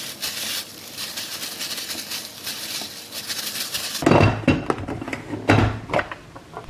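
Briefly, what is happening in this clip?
Thin plastic glove crinkling as a hand massages marinade into sliced pork.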